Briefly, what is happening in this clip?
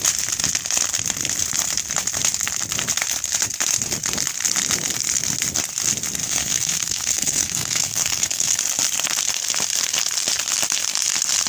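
A clump of green grass burning, crackling steadily with many small snaps.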